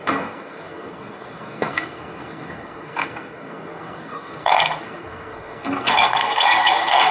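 A perforated steel skimmer clinks against a steel kadai as crisp deep-fried macaroni is lifted out of the oil. A single loud metal knock comes just before five seconds in. Near the end the hard, crunchy fried pieces rattle and clatter in a steel dish for about two seconds.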